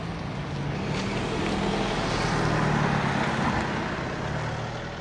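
A car moving slowly past close by: a low, steady engine hum with tyre and road noise that grows louder to a peak about three seconds in, then fades.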